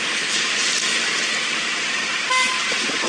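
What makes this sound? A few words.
car horn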